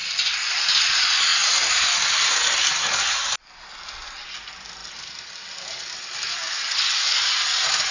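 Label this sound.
model train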